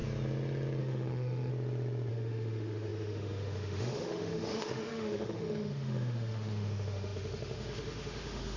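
Ford pickup truck engine idling just after being started, with a brief rise and fall in revs about four seconds in, then settling to a steady idle that turns into a duller low rumble near the end.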